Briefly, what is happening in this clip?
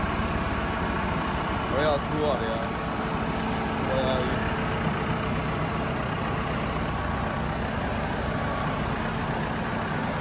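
Deutz-Fahr 6135C Warrior tractor's diesel engine idling steadily.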